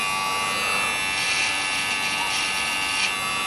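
Cordless electric hair clippers running steadily while cutting hair at the side of the head, near the temple.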